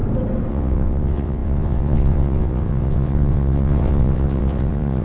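Aixam City GTO microcar's small two-cylinder diesel engine running steadily under way, heard from inside the cabin over tyre and road noise. A few light knocks come through as it rolls over cracked asphalt.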